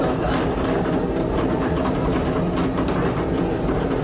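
Monorail train running along its track, heard from on board: a steady, loud drone with a low hum and a few held tones.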